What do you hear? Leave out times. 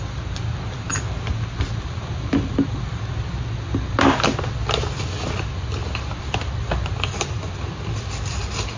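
Paper stationery handled by hand on a table: rustling pages and sticker sheets with light taps and clicks over a low steady hum.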